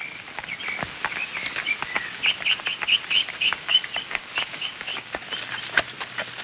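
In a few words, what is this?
birds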